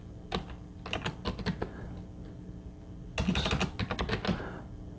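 Typing on a computer keyboard: scattered single keystrokes, then a quick run of keys about three and a half seconds in.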